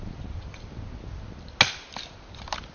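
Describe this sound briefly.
Hatchet chopping small pieces of firewood on a wooden chopping block.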